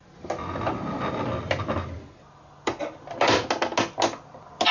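A low rolling rumble with light clicks, as of a marble running along a wooden track, for about the first two seconds. Then several sharp plastic clicks and clacks as the door of a plastic toy pickup truck is worked by hand, and a loud steady sound starts near the end.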